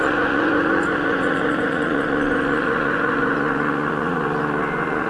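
ACA P-50 mechanical warning siren winding down after its alert: a low, steady tone with stacked overtones, slowly sinking in pitch and level. Small birds chirp faintly over it.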